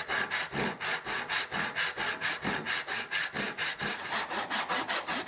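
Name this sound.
hand saw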